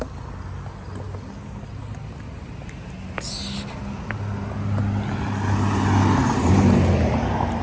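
A car driving past. Its engine hum and tyre noise grow louder over several seconds, peak near the end, then fade.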